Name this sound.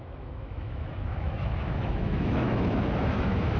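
jet engine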